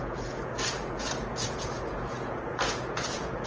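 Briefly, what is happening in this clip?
A deck of tarot cards shuffled by hand: a long, irregular run of soft card flicks and riffles.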